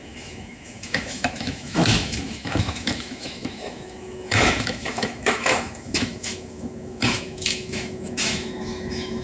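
Irregular clicks and knocks of hard plastic as a screwdriver levers the drain pump of an Indesit condenser dryer out of its plastic housing. There are sharp snaps about one and a half, four and a half and seven seconds in.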